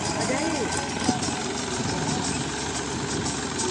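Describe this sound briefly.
Massey Ferguson 7250 DI tractor's diesel engine running steadily at low speed, powering a tractor-mounted Satnam 650 mini combine harvester, with faint voices now and then.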